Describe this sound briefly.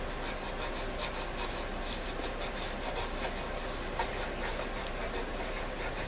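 Crayon rubbing and scribbling on paper as a pig outline is coloured in, a faint steady scratching.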